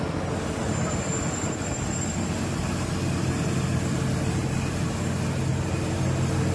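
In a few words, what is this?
diesel engine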